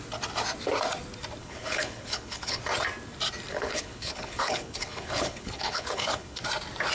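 Irregular scrapes and clicks, about one or two a second, as a 7 HP Briggs & Stratton OHV lawn mower engine is turned over slowly by hand with its valve cover off.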